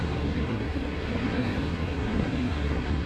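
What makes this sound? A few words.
train horn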